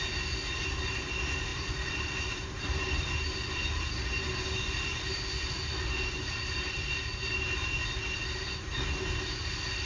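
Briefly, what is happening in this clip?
Fiat-built Y1 diesel railcar heard from its driver's cab, running slowly along the track.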